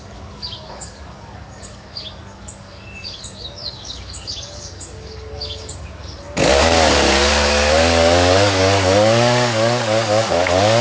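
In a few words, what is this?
chainsaw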